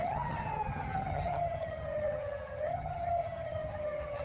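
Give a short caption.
A siren wailing over street noise.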